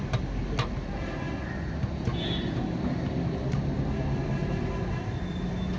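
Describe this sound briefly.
Street traffic rumbling steadily.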